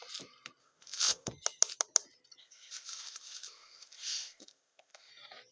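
Close-up handling noise at a phone's microphone: short hissing rustles, with a quick run of about five sharp clicks around two seconds in.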